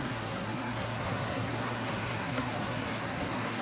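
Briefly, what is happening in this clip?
John Deere 8820 Titan II combine harvesting corn with its eight-row 843 corn head: the engine and threshing machinery run steadily with an even drone and a low hum.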